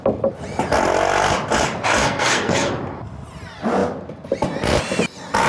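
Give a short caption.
Roofing screw gun driving screws into steel roof panels in several short bursts.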